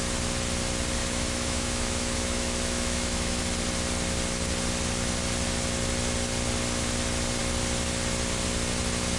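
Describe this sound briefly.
Steady electrical mains hum with a stack of overtones under a constant hiss, the background noise of a digitized VHS tape where the tape carries no programme sound.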